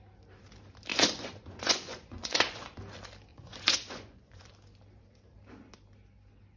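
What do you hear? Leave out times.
Crinkling and crunching of slime-making materials being squeezed and handled by hand.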